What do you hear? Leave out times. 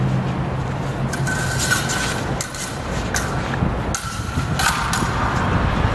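Steel rapier and dagger blades clashing several times: sharp clicks, some with a brief metallic ring.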